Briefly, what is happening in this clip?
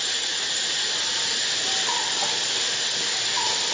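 Steady high-pitched drone of a forest insect chorus, with a thin whine held on one high note.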